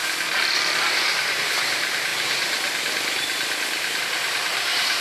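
Steady street traffic noise, swelling a little about a second in.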